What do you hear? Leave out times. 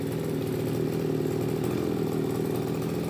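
The small two-stroke Zenoah (Komatsu) engine of a BC2310 pole hedge trimmer, just started.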